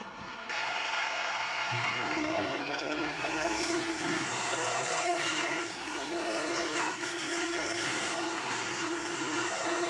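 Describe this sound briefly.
A benchtop milling machine cutting an aluminium block with an end mill, its motor running steadily under the cut.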